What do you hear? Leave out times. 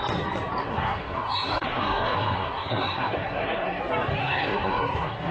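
Sneakers squeaking on a hardwood volleyball court and the ball being struck, over many voices of players and spectators, all echoing in a large hall.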